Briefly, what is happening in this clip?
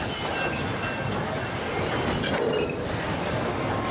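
Cedar Point & Lake Erie Railroad passenger cars rolling along the track, heard from aboard: a steady rumble and clatter of wheels on rails with a faint high squeal.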